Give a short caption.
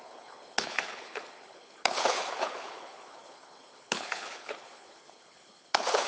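Bright Star Shriek Freak 22-shot 1.4G consumer firework cake firing.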